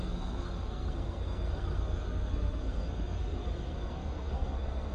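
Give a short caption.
Steady low rumble with a hiss over it, an even outdoor background noise with no distinct events.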